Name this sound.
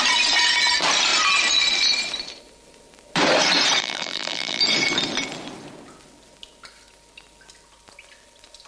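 glass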